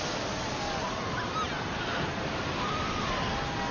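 Surf breaking and surging over a crowded group of fur seal pups: a steady rush of churning seawater, with faint wavering calls from the pups above it.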